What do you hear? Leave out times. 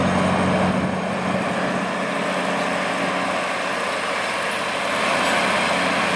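McCormick ZTX 260 tractor engine running steadily under load while pulling a five-furrow reversible plough through the soil, with a low engine hum under a broad rush of noise.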